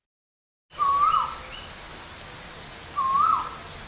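Dead silence for about the first second, then steady background hiss. Over the hiss a bird gives a short call twice, about two seconds apart, with fainter higher chirps between.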